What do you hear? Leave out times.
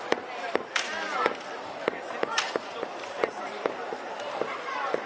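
Bamboo kendo shinai clacking against each other in sparring, a string of sharp, irregular knocks with voices in the hall behind.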